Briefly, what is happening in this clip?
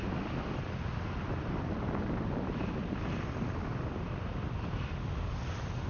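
Wind buffeting the microphone of a moving motorbike, a loud steady rush with the bike's engine and road noise running beneath it.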